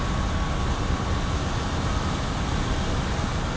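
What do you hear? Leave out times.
Renault Twizy electric car driving at about 50 km/h, heard from inside its cabin.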